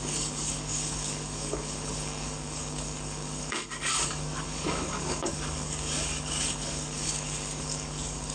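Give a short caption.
Long carving knife slicing and scraping down the crispy outside of a smoked lamb doner kebab on its metal spike. A few sharp metallic clicks and knocks come as the blade touches the spike and base plate.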